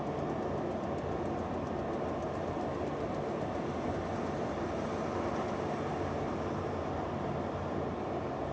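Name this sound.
car road noise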